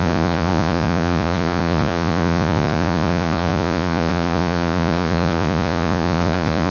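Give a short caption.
Steady rush of a waterfall, an even hiss without breaks or changes.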